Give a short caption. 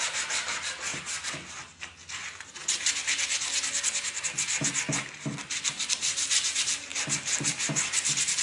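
Sandpaper rubbed by hand over old varnished wood in fast back-and-forth strokes, scuffing the crackly varnish to prepare the surface for paint.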